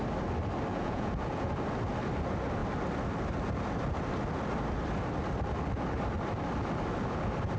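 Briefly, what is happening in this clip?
Steady road and engine noise of a car being driven, with wind rushing over the microphone.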